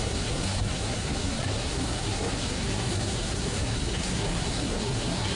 Aeroport, Barcelona, Spain - (-198) Airport walks
Recording of an airport ambiance.
Recorded with Zoom H4